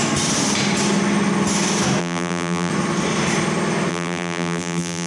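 Automatic auger filler packaging machine with screw feeder running: a steady motor hum, with several short hisses at uneven intervals.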